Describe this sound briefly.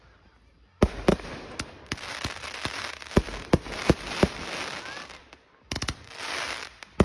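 Consumer fireworks going off.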